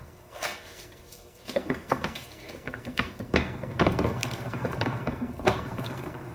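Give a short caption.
Cast aluminium extension housing of a Borg-Warner T5 transmission being worked onto the main case by hand.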